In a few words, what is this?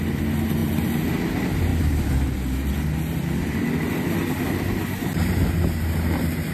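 snowmobile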